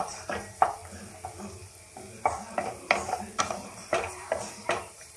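Wooden spatula stirring and scraping onions, garlic and green peas in a nonstick kadai, knocking against the pan about twice a second, over a light sizzle of the vegetables frying in butter.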